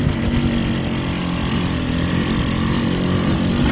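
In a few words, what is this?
go-kart engine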